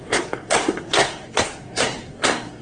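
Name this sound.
slime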